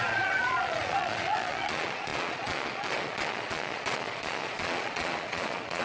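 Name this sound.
firecrackers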